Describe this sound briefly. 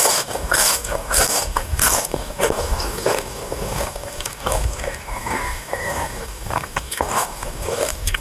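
Close-miked biting and chewing of spicy pounded chicken feet.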